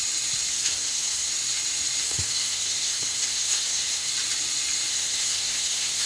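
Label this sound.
toy motor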